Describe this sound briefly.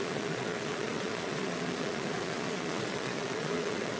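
Steady drone inside a moving transit bus: engine and road noise with a constant low hum.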